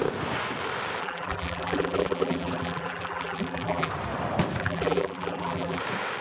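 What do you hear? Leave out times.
Aerial fireworks shells bursting: many sharp bangs and crackles at irregular intervals, over a steady background noise.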